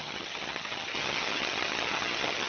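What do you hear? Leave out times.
Heavy rain pouring steadily in a dense, even hiss.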